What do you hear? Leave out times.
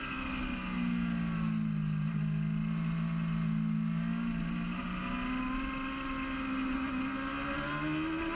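Yamaha R6 (5EB) 600 cc inline-four sport-bike engine heard onboard at track speed, its pitch climbing under acceleration and dropping sharply at gear changes and braking, several times over, with steady wind rush.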